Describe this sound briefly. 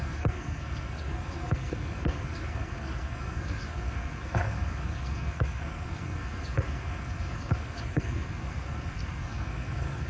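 Basketball bouncing on an outdoor hard court: about ten sharp single thuds at irregular intervals, as the ball is dribbled and comes down after a shot.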